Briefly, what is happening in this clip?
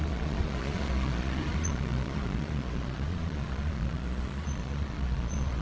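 Steady low rumble of street traffic and motor engines, with a few brief faint high chirps.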